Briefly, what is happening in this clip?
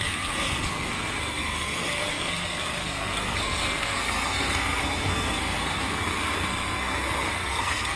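Go-kart running at speed, its motor note gliding up and down with the throttle over a steady rushing noise.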